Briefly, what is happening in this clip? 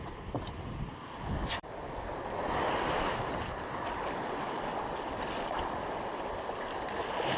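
Ocean surf breaking on a beach.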